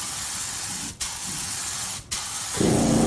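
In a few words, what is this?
spray gun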